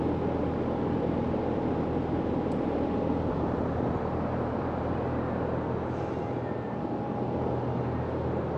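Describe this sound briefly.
50-inch push-pull box exhaust fan with a 1.1 kW single-phase four-pole motor running steadily: a constant rush of air with a low hum and a faint steady whine.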